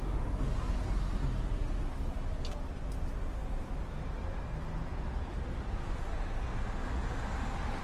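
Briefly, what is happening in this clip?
Busy city street traffic: a steady wash of passing cars and buses with a heavy low rumble, and faint voices of passers-by mixed in.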